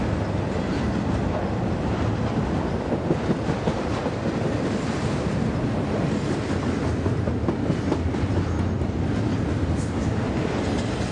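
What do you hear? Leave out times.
Intermodal freight cars of a Norfolk Southern train rolling past at close range: a steady rumble of steel wheels on rail, with clusters of clickety-clack as wheel sets cross rail joints.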